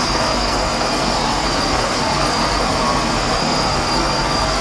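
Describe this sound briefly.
Steady in-flight noise on a Boeing 737-700 flight deck.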